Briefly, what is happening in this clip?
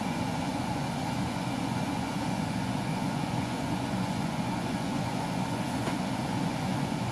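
Steady low rushing hum at the gas stove while a claypot of broth boils.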